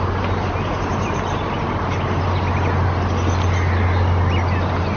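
Outdoor ambience: a steady low hum with a few faint, short high-pitched bird chirps.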